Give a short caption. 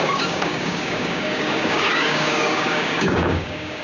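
Water running from an electric instant-heater shower head (a so-called suicide shower) and spattering in the stall: a steady rushing.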